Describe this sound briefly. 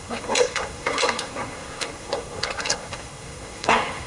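Hand wrench clicking and clinking on the new carburetor's mounting flange nuts as they are snugged down on an air-cooled VW engine: irregular metallic ticks and short runs of clicks.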